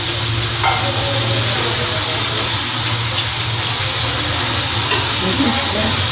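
Fafda strips of gram-flour dough deep-frying in hot oil in a kadhai, with a steady sizzle; a short knock about half a second in.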